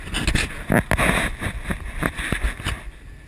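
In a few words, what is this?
handling noise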